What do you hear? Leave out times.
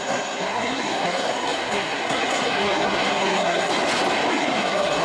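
Diesel locomotive approaching with its engine running.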